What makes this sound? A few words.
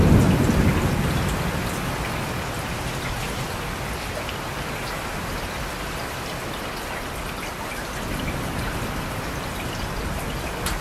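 thunderstorm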